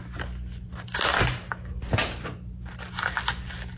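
Hot Wheels blister pack being opened by hand: the clear plastic bubble and card crackle and tear in a few sharp, irregular crackles, the loudest a little over a second in.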